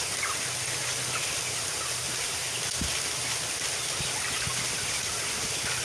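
Broiler barn ambience: a large flock of 20-day-old broiler chickens murmuring over a steady low hum, with scattered small clicks and taps and one sharper click about three seconds in.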